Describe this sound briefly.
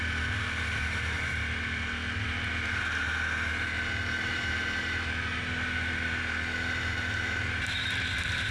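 Quad bike (ATV) engine running steadily as it is ridden.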